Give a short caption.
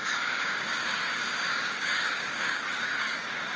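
A large flock of American crows cawing as it flies over on its evening commute to roost, many caws overlapping into a continuous din.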